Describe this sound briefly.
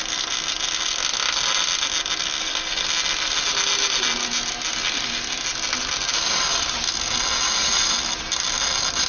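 Electric arc welding of steel: the arc gives a continuous, even crackle and sizzle as a bead is laid.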